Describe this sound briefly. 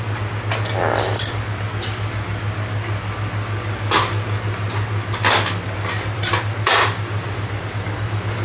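Scattered sharp metallic clicks and knocks as small steel-headed hammers are handled and set down on a table.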